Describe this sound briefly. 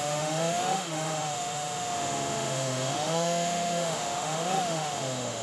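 Stihl MS 231 two-stroke chainsaw ripping a log lengthwise along the grain. It runs at high speed under load, and its pitch dips and recovers again and again as the chain bogs in the cut.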